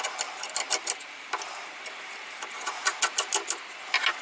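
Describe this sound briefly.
Sharp metal clicks and clinks from a Stanley Bailey No.5 hand plane being taken apart, as the blade assembly is handled against the cast-iron body and a screwdriver is worked at the frog. The clicks come singly and in short clusters.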